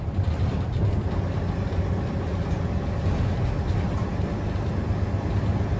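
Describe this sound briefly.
Leyland Titan OPD2/1 bus's six-cylinder diesel engine heard from inside the saloon, pulling under load with a slowly rising note.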